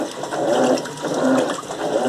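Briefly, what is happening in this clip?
Electrolux Turbo Limpeza 8 kg top-loading washing machine agitating a load of clothes in water.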